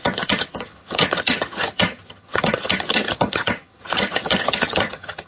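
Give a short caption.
A deck of oracle cards being shuffled by hand, hand over hand: crisp flicking and slapping of card edges in about six short bursts with brief pauses between them.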